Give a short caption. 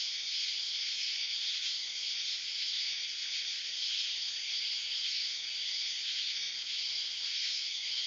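Chorus of insects in summer.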